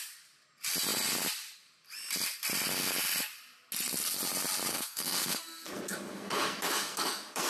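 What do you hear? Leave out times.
Cordless impact wrench rattling in short bursts on the chassis bolts.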